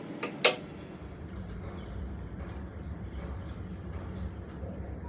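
A metal spoon knocks twice against a terracotta serving bowl about half a second in, the second knock much louder. After that, small birds chirp faintly and intermittently.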